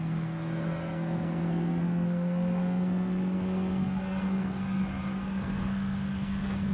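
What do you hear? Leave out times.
Motorboat engine running under way, its steady drone rising slowly in pitch as the boat gathers speed.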